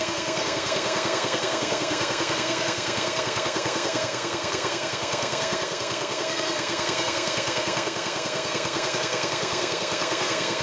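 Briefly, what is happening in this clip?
Small stationary petrol engine running steadily, belt-driving a Ford car air-conditioning compressor. A steady tone rides over the engine's rapid, even firing.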